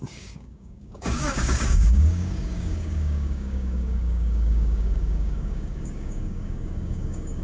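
1996 Mitsubishi 3000GT's V6 engine cranked by the starter about a second in, catching with a brief rev, then settling into a steady idle.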